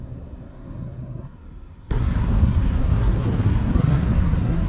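Riding on a motorbike in city traffic: engine, tyre and wind noise. About two seconds in, the sound jumps abruptly to a loud, steady low rumble.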